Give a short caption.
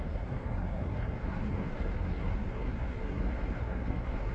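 Steady road noise heard from inside a car moving at highway speed: an even, low rumble of tyres and engine.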